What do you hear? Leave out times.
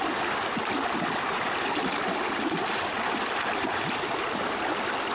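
Shallow river water rushing steadily over stones, with occasional small splashes as feet and hands move through the water.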